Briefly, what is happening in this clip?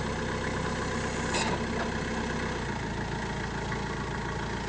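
Nissan FJ02A25U diesel forklift engine running steadily.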